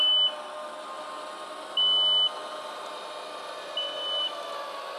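DJI Dock 2 sounding its warning beeper as its covers open: three high, steady beeps, each about half a second long and two seconds apart, over a faint motor hum from the moving covers.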